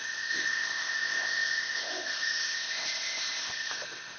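Small electric toy remote-control helicopter's motor and rotor whining steadily at a high pitch, fading away near the end, with a few light knocks as it is handled.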